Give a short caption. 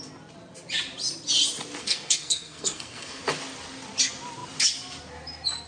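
Baby macaque squeaking.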